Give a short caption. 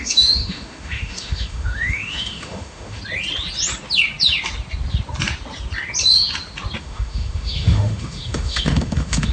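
Small birds chirping, short rising calls repeated through the first part, over a low rumble.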